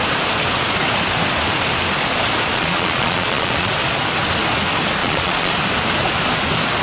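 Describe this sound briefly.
Steady rushing of a small, wide waterfall: spring water pouring out through gaps in mossy rock and splashing down.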